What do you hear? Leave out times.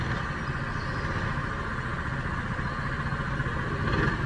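Steady low rumble with a constant mid-pitched hum from go-karts waiting in the pit lane of an indoor kart track, with a few faint knocks.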